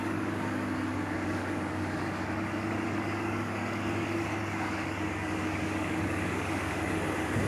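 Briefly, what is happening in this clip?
Heavy diesel engines of a loaded dump truck and a hydraulic excavator running in a steady drone, with a few louder knocks.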